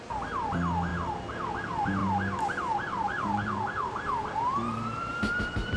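Emergency-vehicle siren on a fast yelp, sweeping up and down about three times a second, then switching to one slow rising wail near the end. Low bass notes play underneath.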